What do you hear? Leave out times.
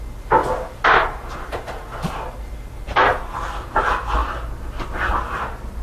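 A few sharp knocks and clacks, three of them louder than the rest, with soft rustling between: objects being handled and set down on a workbench.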